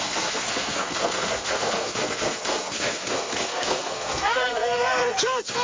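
Rapid, continuous gunfire in an exchange of shots, the many reports running together. About four seconds in, a man starts shouting over it.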